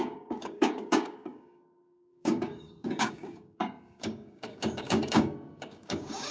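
Hammer tapping rapidly on a lawn tractor's starter motor, about four or five blows a second, with a pause of about a second partway through. The key is held to crank, and the starter tries to turn but is too weak to turn the engine over.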